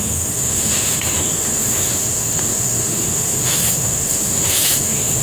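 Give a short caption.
Steady high-pitched drone of forest insects, such as crickets.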